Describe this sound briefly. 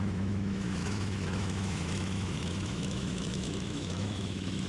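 Honda petrol walk-behind lawn mower's single-cylinder four-stroke engine running steadily while cutting grass.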